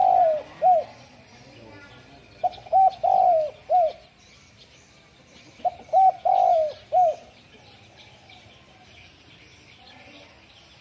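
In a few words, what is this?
spotted dove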